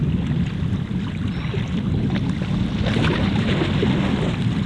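Steady low rumble of a safari vehicle driving, with wind buffeting the microphone and small scattered rattles.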